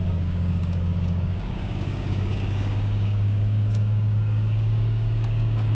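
John Deere 8100's six-cylinder diesel engine droning steadily under load while pulling a disc cultivator, heard inside the closed cab. About one and a half seconds in, the engine note shifts and dips briefly, then settles again.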